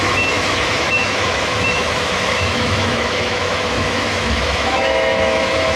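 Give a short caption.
O scale model train running past, with a steady rumble and hum of wheels and motors on the track.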